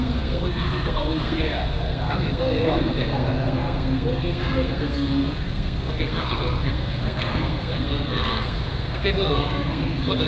Beigan Airport, Lienchiang County - In the airport lobby
In the airport lobby